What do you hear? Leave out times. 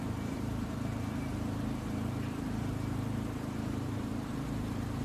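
Engine of the wooden waterbus Tuula II running steadily underway, a constant low drone.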